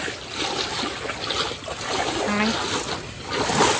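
Muddy water sloshing and churning around a person's legs as she wades, pulling a small boat along through the shallows.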